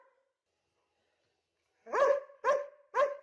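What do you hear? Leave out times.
Border collie barking in short runs of two to four sharp barks.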